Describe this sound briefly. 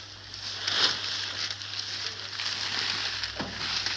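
Plastic sheeting crinkling and rustling as it is slit with a utility knife and pulled away from a truck bed's side, a steady crackle of small clicks throughout.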